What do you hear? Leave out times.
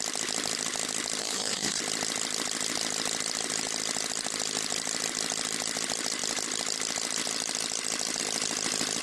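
L.C. Mason 'Mastiff' 24 cc four-cylinder, horizontally opposed four-stroke petrol model engine running steadily, its firing a fast, even stream of pulses.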